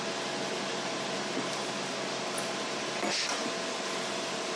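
Cell sorter (flow cytometer) running with a steady hum made up of several constant tones. A light click comes about one and a half seconds in, and a louder short clack about three seconds in as the sample tube is loaded and the sample chamber is closed.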